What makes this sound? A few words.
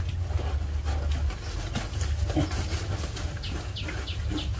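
pig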